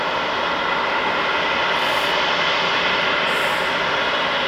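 Airbus A340-600's four Rolls-Royce Trent 500 engines running at taxi power as the airliner taxis. A steady jet rush with a high, even whine.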